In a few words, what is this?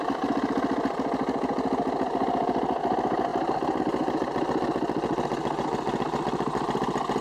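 motorcycle engine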